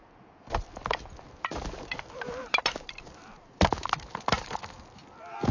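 Irregular sharp clacks and cracks of ibex hooves striking bare rock. Near the end a crowd of men breaks into a loud shout together.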